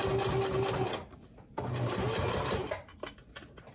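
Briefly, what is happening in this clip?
A domestic sewing machine stitching a zipper onto glitter vinyl in short runs.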